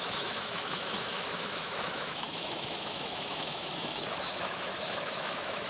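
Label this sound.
running water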